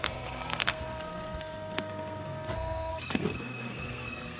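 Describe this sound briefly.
Hydraulic press running with a steady motor whine while its ram squeezes crumpled plastic wrap.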